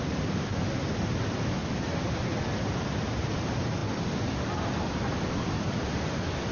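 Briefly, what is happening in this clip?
The Radovna River running fast over rocks in Vintgar Gorge, a steady, unbroken rush of water.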